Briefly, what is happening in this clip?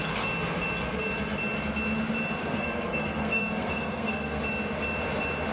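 Railroad crossing bell ringing steadily while a freight train rolls through the crossing.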